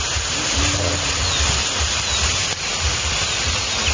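Weaver ant eggs and ants frying in oil in a steel wok: a steady sizzling hiss, with a low rumble underneath.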